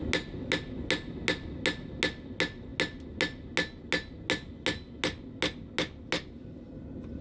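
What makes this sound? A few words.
hammer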